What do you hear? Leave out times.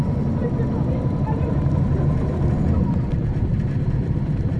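Interior drone of a 2009 MAN 18.310 HOCL-NL city bus's compressed-natural-gas engine, running while the bus is under way, heard from inside the passenger cabin.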